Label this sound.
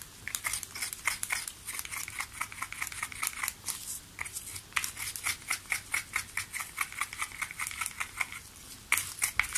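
stirring stick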